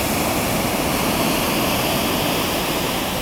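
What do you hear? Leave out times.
Ocean surf.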